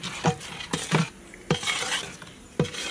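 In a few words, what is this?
pouring water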